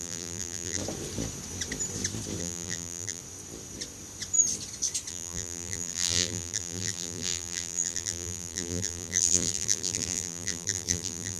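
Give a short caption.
Hummingbirds calling in short, sharp, high chips and chatter.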